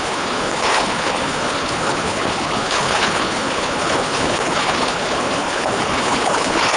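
Rustling and footsteps in grass: a few short, scattered scuffs and crackles over a steady hiss.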